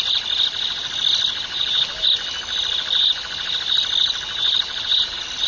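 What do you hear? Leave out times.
Steady night chorus of crickets and other insects, a dense pulsing shrill.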